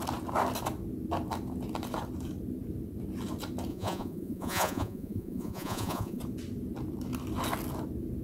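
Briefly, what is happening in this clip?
Paper tea bag wrappers rustling and crinkling as fingers flip through them and pull them from a wooden tea box.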